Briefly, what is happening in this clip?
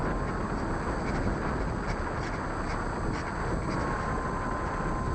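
RC model airplane's motor and propeller running in flight, heard from the onboard camera: a thin steady whine over a rush of air on the microphone.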